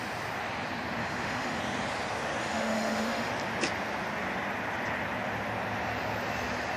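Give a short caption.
Chevrolet S10 pickup's engine idling with a steady low hum, slowly growing louder.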